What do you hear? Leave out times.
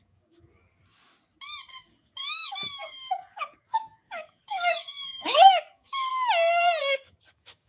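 Dog whimpering.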